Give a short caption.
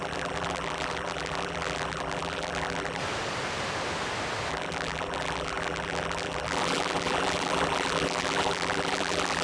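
River rapids rushing steadily.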